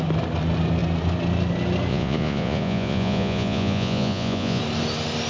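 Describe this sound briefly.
Super stock diesel pulling tractor at full throttle under load, the engine running hard and steady.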